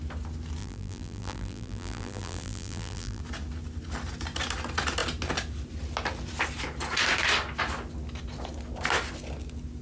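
Sheet of scrap paper rustling and crinkling as it is bent into a funnel to pour excess embossing powder back into its jar, with a louder rustle about six and a half seconds in and a sharp tap about eight and a half seconds in.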